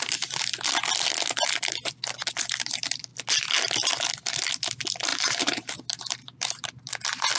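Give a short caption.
A foil trading-card pack being torn open and its wrapper crinkled by hand.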